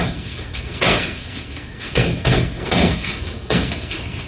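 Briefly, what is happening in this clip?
Punches smacking into handheld focus mitts: about a dozen sharp slaps at an uneven pace, often in quick pairs as jab-cross combinations are thrown.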